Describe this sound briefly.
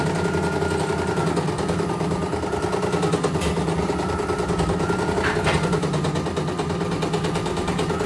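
CNY E900 computerized embroidery machine stitching a test design: a fast, steady needle clatter over a motor whine that steps up and down in pitch now and then.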